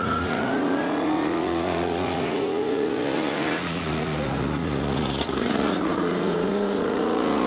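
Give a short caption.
Historic 1960s–70s sports-prototype race cars at racing speed, one after another and at times overlapping. Their engines climb in pitch under full throttle and step down with each upshift as they pass and pull away.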